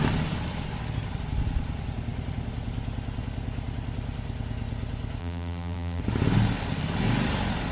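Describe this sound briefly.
Indian Chief Vintage motorcycle's V-twin engine idling with an even, loping beat, its pitch rising and falling a few times in short sweeps.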